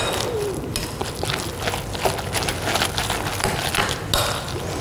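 A hand mixing minced chicken and egg mixture in a glass bowl: soft mixing sounds, with a sharp ringing clink against the glass right at the start and a few lighter clicks near the end.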